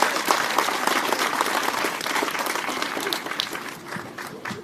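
Audience applauding in a welcome, the clapping dying away near the end.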